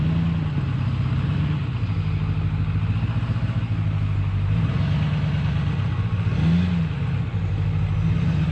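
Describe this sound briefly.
Ford F-450's Power Stroke diesel engine running at low revs as the truck crawls off-road.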